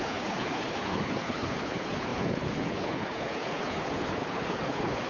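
Loud, steady rush of high-flow water pouring out of an outlet into a concrete canal channel and churning along it.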